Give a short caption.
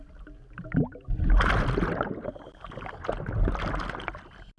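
Scuba diver breathing through a regulator, heard underwater.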